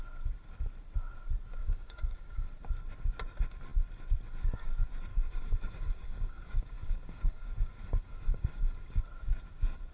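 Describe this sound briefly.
Mountain bike ridden slowly over bumpy forest singletrack, heard through a handlebar-mounted camera: a dense low rumble of knocks and thumps as the trail shakes the bike and the camera mount.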